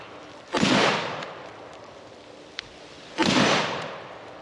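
Two shots from a Remington Model 11 12-gauge semi-automatic shotgun with a cut-down 18½-inch barrel, firing light loads about two and a half seconds apart, each echoing away over about a second. At the start, the echo of a shot fired just before is still fading.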